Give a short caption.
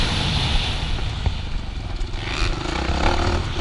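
Motocross bike engine revving hard and easing off again and again as it races around the track, its pitch climbing and falling.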